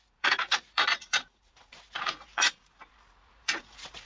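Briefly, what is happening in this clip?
Stainless-steel fabrication sounds in a workshop.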